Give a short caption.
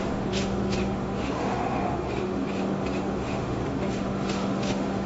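Butcher's knife cutting the skin away from a pork topside muscle on a cutting board: faint, scattered cutting ticks over a steady low hum.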